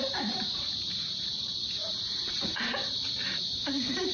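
Crickets trilling steadily, with a couple of short laughs.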